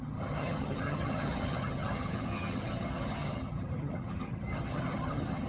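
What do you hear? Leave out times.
Kobelco SK235SRLC excavator's 5.8 L six-cylinder diesel idling steadily.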